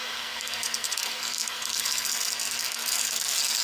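Spoon stirring a thick mayonnaise and sour cream mixture in a ceramic bowl: quick, soft scraping and clicking that starts about half a second in, over a steady faint hum.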